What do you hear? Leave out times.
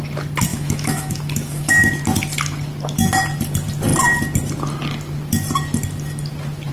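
Metal fork clinking and scraping against a ceramic bowl while twirling pasta in tomato sauce. The sharp clinks come irregularly and ring briefly.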